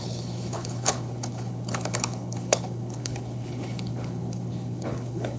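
Scattered sharp clicks and light rubbing from hands handling and stretching rubber balloons while filling a homemade stress ball, over a steady low hum.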